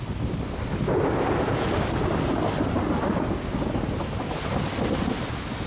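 Thunder rolling, swelling about half a second in, with rain falling.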